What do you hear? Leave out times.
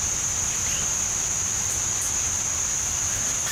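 A steady high-pitched drone.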